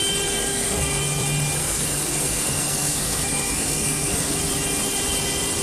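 Semi-automatic vacuum packaging machine running: a steady drone from its vacuum pump with a high hiss, a lower hum joining about half a second in. It cuts off suddenly just before the end.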